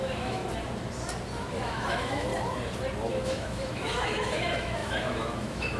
Bolton Hill, Baltimore, MD, USA - Bunting 2nd Floor Overhearing
Monday Morning 11:30.
Bunting second floor, advisory area with people talking, eating and working.
Using Tascam DR40.
Recorded in stereo mode.